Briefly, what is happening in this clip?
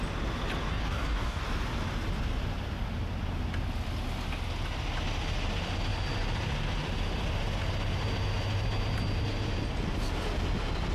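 Diesel engines of loaded logging trucks pulling long logs, running under load with the engine note rising several times as they accelerate through the gears.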